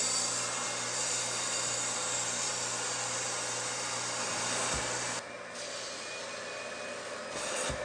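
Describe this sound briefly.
Upholstery extraction machine's vacuum motor running steadily with a faint whine, while its hand tool is drawn across upholstery fabric in repeated strokes.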